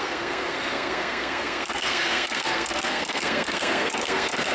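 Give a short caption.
Freight train hauled by an EF81 electric locomotive approaching.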